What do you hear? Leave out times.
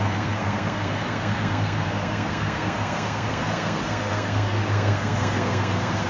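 Steady city road traffic, a continuous rumble and hiss of passing vehicles.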